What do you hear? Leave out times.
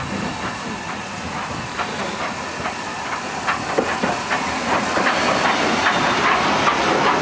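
LMS 3F 'Jinty' 0-6-0 tank locomotive 47493 working under steam.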